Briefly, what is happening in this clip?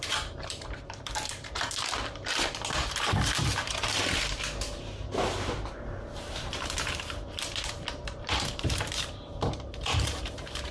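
Irregular clicks, knocks and crinkling from hands handling things at a kitchen counter.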